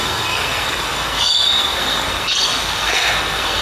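Outdoor ambience with a steady low background noise and a few short, high bird calls, one about one and a half seconds in and another about a second later, then a brief soft rush of noise a little past three seconds.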